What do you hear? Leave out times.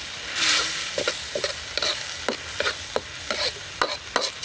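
Metal ladle stirring and scraping sweet and sour sauce in a wok.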